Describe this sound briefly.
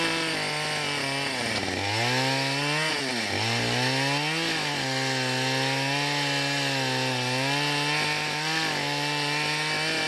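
Two-stroke chainsaw ripping lengthwise along a log, its engine held at high speed under load.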